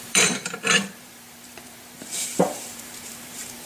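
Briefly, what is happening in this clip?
Butter melting in oil in a stainless steel pan, sizzling faintly and steadily as it heats. A few sharp clicks and knocks of a metal spoon on the pan cut through.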